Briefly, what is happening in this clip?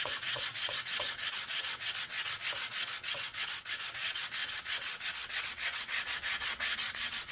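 Hand sanding with 100-grit sandpaper on an old drawknife's steel blade.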